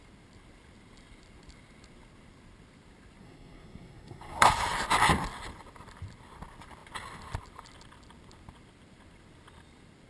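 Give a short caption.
Choppy tidal water lapping faintly around a drifting small boat.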